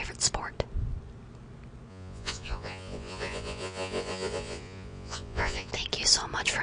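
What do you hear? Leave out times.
Soft whispering close to the microphone, with a pencil rubbing and scratching on paper as answers are written down. The whispering comes in stretches, with a quieter spell of faint scratching in between.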